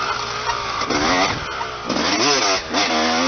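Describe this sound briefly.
Dirt bike engine revving up and down as it is ridden hard.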